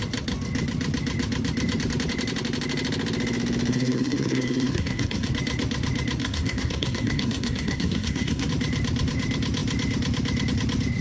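Small river motorboat engine (a bhotbhoti) chugging steadily, then dying away near the end as the boat stops.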